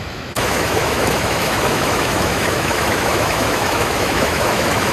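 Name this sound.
stream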